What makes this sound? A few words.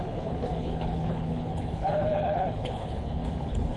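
street ambience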